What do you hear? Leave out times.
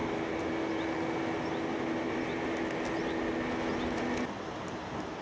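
Steady hum of an engine running, with several even tones over outdoor background noise.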